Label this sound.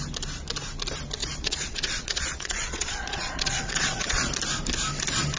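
spray bottle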